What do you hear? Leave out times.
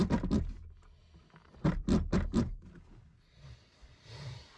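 Hand tools working fasteners under a truck's dashboard.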